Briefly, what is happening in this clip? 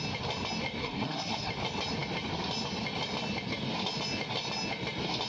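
A passenger train of red-and-grey LHB coaches passing close by: a steady rush of wheels on rail with a regular clickety-clack from the wheels over rail joints.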